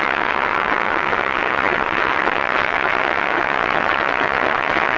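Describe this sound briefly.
A crowd applauding steadily, heard on an early sound-film recording.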